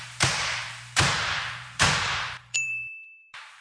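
Shotgun shells going off one after another as a laser cutter's beam reaches each in turn: sharp bangs about three-quarters of a second apart, three loud ones and then a weaker fourth, over a low hum. A high steady beep sounds with the last bang, lasting under a second.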